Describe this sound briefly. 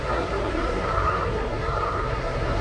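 Diesel engine and hydraulics of a Doosan DX225LCA excavator working, with a steady whine.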